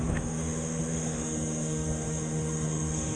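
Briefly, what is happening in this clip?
Small outboard motor running at a steady, unchanging speed, pushing an inflatable boat along, with a steady hum under the rush of water past the hull.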